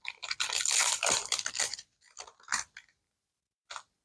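Crinkling and rustling of a Disney Lorcana booster pack's foil wrapper as the pack is opened and the cards are drawn out, densest in the first two seconds, then a few faint crackles.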